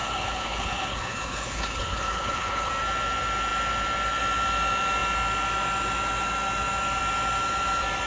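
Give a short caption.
Wagner Power Stripper heat gun running: a steady rush of blown air with a whine from its fan motor, aimed at heat-shrink tubing.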